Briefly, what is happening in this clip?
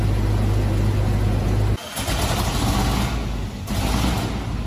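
Heavy military truck engine, the Pacific M26 tractor's big six-cylinder petrol engine, running with a steady low drone.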